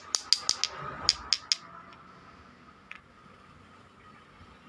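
Two rough agate chunks knocked against each other, giving a quick run of about eight sharp stone clicks in the first two seconds and one more click about three seconds in.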